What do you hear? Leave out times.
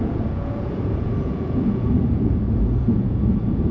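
Amsterdam metro train running at the station platform: a steady low rumble of wheels and motors.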